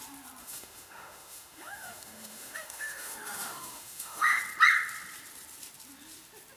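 Small dog whining in rising and falling pitched cries, then giving two sharp yaps about half a second apart, with light rustling of dry leaves underfoot.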